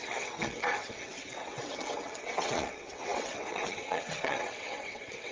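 A potted plant's pot scraping across a tile floor as a small dog pushes it along, with a few sharp knocks where it bumps.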